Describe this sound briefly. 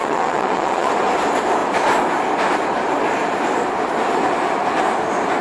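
81-723.1 metro car running at speed, heard from inside the car: a loud, steady rumble of wheels and running gear.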